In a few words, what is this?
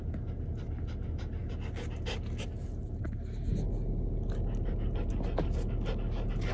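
dog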